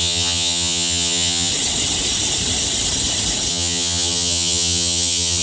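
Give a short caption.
Steady, high-pitched insect chorus that runs without a break.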